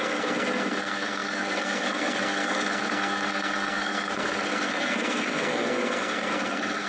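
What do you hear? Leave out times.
Metal lathe running with a steady mechanical hum from its motor and gearing.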